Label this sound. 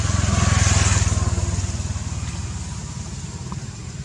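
motor vehicle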